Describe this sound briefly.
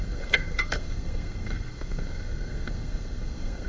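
Footsteps pushing through dry grass and brush over a steady low rumble, with a few sharp snaps.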